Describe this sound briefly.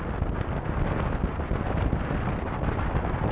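Wind buffeting the microphone of a motorcycle cruising at motorway speed, over a steady low rumble of engine and tyres.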